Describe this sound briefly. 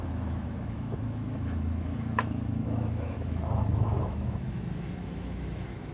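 A motor engine running steadily, a low, even hum.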